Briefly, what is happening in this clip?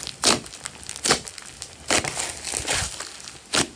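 Hands kneading, squeezing and pulling thick slime, making sticky crackling and popping clicks as air pockets burst and the slime tears and squishes.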